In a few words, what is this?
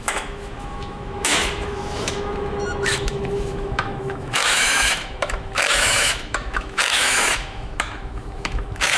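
power driver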